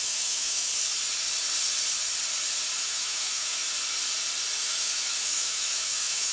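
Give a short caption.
Handheld gas torch flame hissing steadily while heating a small metal part.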